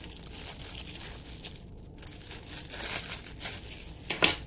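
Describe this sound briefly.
Plastic wrapping crinkling and rustling in fits and starts as the lunch box is handled.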